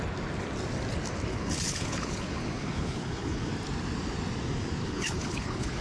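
Steady rush of river water flowing below a dam, with wind on the microphone. Two short, sharp sounds cut through, about one and a half seconds in and again near the end.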